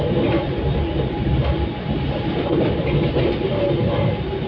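A passenger train running at speed, heard from inside the carriage: a steady rumble of wheels on the rails, with a few scattered clicks and a faint steady whine.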